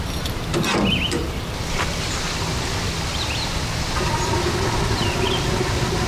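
A sharp knock about a second in, then faint outdoor ambience with small birds chirping now and then and, from about the middle on, an insect buzzing faintly.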